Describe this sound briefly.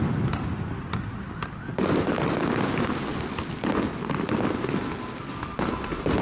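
Aerial fireworks bursting.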